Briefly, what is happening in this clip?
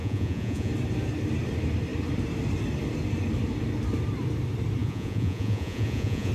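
Low, steady diesel engine drone from a stopped passenger train running at idle.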